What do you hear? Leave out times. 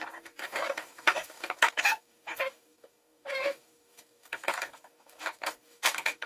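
Rag and nitrile-gloved hands rubbing the painted surface of a cast-iron table-saw part, giving a run of short, wavering squeaks in quick strokes with brief pauses between them.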